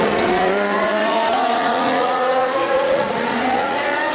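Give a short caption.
Ferrari 458 Challenge race cars' V8 engines at full throttle, their pitch climbing steadily.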